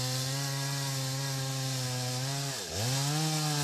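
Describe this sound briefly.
Stihl MS 382 two-stroke chainsaw at high revs, cutting into a big teak trunk.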